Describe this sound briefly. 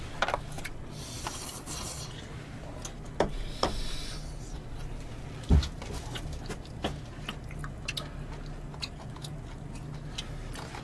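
Eating at a table: chopsticks and spoons clicking and scraping against plastic takeout containers.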